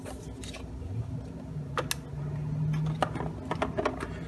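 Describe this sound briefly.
Scattered light clicks and taps of hard 3D-printed PLA plastic parts being handled as a length of filament is pushed through the box's hinge.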